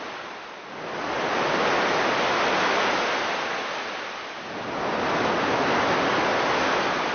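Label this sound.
ocean waves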